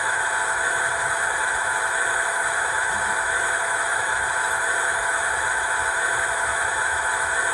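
A DCC sound decoder in an HO-scale F3B diesel unit playing a steady, hissy diesel engine sound through its small speaker.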